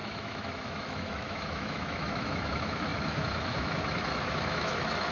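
Heavy diesel dump truck engine running close by, growing steadily louder, with a brief hiss near the end.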